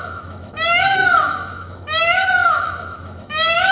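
Indian peafowl (peacock) calling, three calls in a row about a second and a half apart, each rising and then falling in pitch.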